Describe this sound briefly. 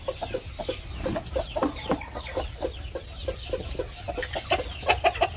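Hens and roosters clucking as they crowd around feed.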